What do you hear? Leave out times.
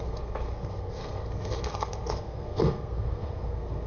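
1998 Topps Gold Label football cards and foil packs being handled on a desk: light rustles and clicks.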